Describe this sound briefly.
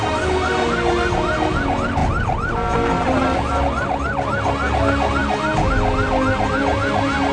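Fire engine siren in a fast yelp.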